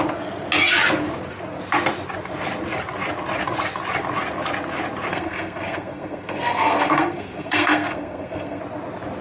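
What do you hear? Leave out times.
A metal spoon scraping around the bottom of a metal kadai as it stirs thick tomato-and-cream gravy: a continuous rasping stir with a few louder scrapes.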